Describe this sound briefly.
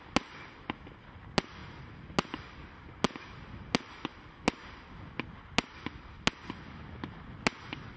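Mars Pyrotechnics 'The Godfather Part 3' firework barrage cake firing.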